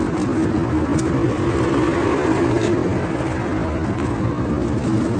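Steady motor-vehicle noise: a constant low hum with a wavering pitch under an even rushing sound, as from a car in motion.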